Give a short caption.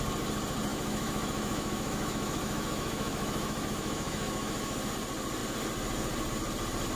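Large band sawmill running steadily as its blade cuts through a log of old acacia wood.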